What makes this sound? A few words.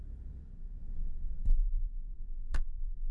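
slime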